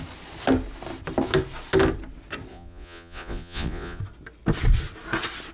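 A washcloth rubbing and wiping water out of a tea tray's drip pan, with scattered light knocks of the tray pieces. The loudest is a single knock about four and a half seconds in, as the pan is handled and lifted.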